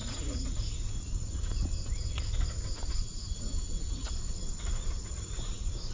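Insects in tropical forest shrilling steadily at a high pitch, with a pulsing chirp over it at times, over a constant low rumble of wind on the microphone.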